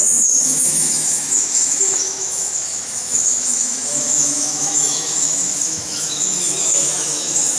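Insects chirring in a steady, high-pitched chorus, with faint low sounds underneath.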